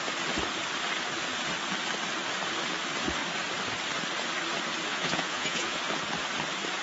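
Steady rain falling, an even hiss with scattered individual drops ticking.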